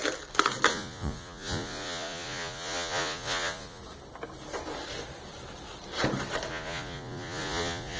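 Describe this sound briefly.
Fabric cover of a Highcom 4SAS7 ceramic level IV armor plate being peeled and torn away by hand, with crunching and crackling of the cracked ceramic underneath, in irregular bursts.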